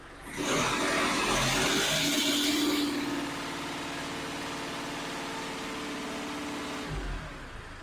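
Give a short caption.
Kioti NS4710 tractor's diesel engine idling and revving up whenever a hydrostatic drive pedal is pushed, the linked pedal kit raising engine speed with the pedal.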